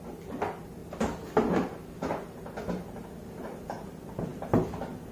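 Plastic disc golf discs being handled and shuffled in a cardboard shipping box: a run of light clacks and rustles, with the sharpest knock about four seconds in.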